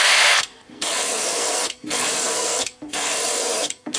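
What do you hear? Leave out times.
Airbrush hissing in repeated sprays that start and stop abruptly.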